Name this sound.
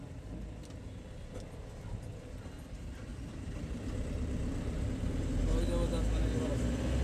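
pickup truck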